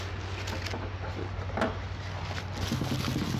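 Clear plastic bag crinkling and rustling as a glass food-processor bowl is pulled out of it, with handling knocks and a sharp crackle about one and a half seconds in, over a steady low hum.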